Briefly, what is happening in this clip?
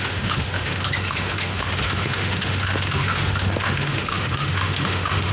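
Horse hooves clip-clopping steadily on a paved road as a kalesa, a horse-drawn carriage, rolls along, with a steady low rumble underneath.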